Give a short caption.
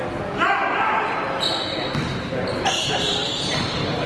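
Basketball game play in a large gym: the ball dribbled on the wooden court floor, with players' voices calling out, all echoing in the hall.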